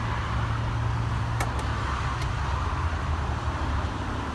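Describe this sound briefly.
Vehicle and traffic noise: a steady low rumble throughout.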